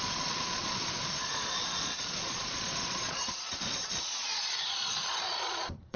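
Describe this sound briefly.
Power tools working on a wooden boat's frames.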